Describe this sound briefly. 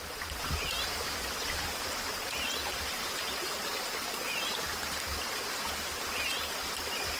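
River stream flowing steadily.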